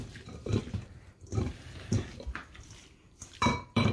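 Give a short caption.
Raw prawns being hand-mixed with chilli powder and turmeric in a stainless steel colander sitting on a bowl.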